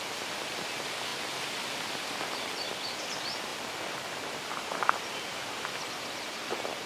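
Steady outdoor hiss of open-air ambience, with a few faint high chirps about two and a half seconds in and one sharp click a little past the middle.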